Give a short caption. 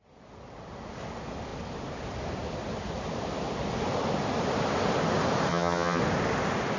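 Ocean waves breaking on a shore.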